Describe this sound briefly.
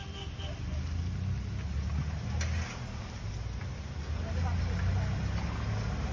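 Halka tatlısı batter sizzling as it is piped in a spiral into a wide pan of hot frying oil.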